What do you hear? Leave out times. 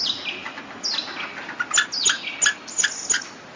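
Squirrel calling.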